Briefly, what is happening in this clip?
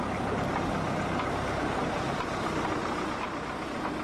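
Backhoe loader's engine running loud and close, a dense steady rumble.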